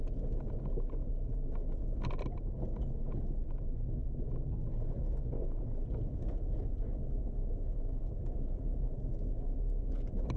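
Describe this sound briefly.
4x4's engine running steadily as it drives slowly along a trail, heard from inside the vehicle, its pitch shifting a little now and then. Scattered knocks and rattles come through from the bumpy ground.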